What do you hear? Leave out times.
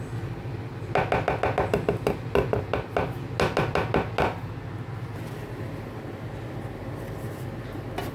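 Wire whisk clacking against the side of a plastic mixing bowl while beating cake batter.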